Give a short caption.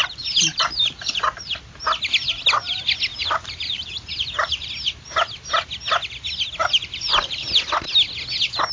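A brood of young chicks peeping constantly, in many rapid, overlapping falling chirps, with the mother hen's short clucks among them.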